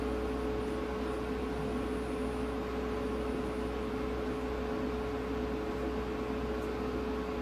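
Steady hum and hiss of a small electric fan motor on a soldering bench, with one fixed mid-pitched tone and a low hum beneath.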